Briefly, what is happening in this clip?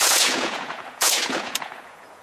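M16A2 rifle (5.56 mm) firing on its three-round-burst setting.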